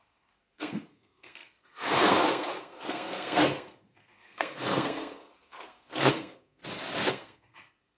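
Notched steel trowel scraping through cement tile adhesive spread on the back of a large-format tile, in about six separate combing strokes.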